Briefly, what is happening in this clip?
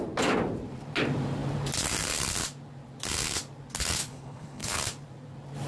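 MIG welder laying a series of plug welds through punched holes in a car's quarter-panel flange.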